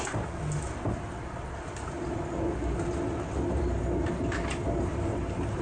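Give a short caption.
Passenger train running, heard from inside the carriage: a steady low rumble with scattered clicks and knocks from the wheels on the track.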